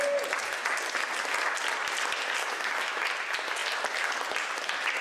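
Audience applauding: many hands clapping in a dense, steady patter that fades out near the end.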